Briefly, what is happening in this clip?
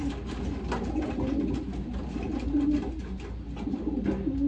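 Racing pigeons cooing continuously in a loft, the coos overlapping in a steady wavering chorus, with scattered light clicks and rustles.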